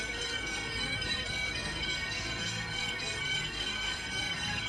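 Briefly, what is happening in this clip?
Comeng electric multiple-unit train approaching slowly along the platform, running with several steady high-pitched whining tones over a low rumble. The sound grows a little louder.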